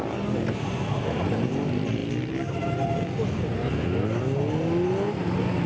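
Motorcycle engines running loud, the revs climbing in repeated rising sweeps as a bike accelerates hard.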